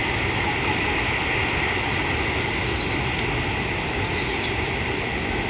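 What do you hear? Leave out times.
Steady background hiss and hum with several constant tones, broken by a few faint, short high chirps now and then.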